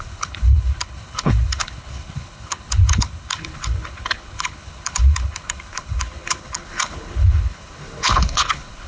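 Pages of a hardcover book being flipped by hand: a quiet run of quick, sharp paper flicks, with soft low thumps from handling the book.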